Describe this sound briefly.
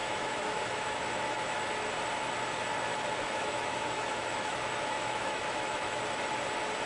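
Steady hiss with a few faint constant tones and no distinct events: recording noise and room tone.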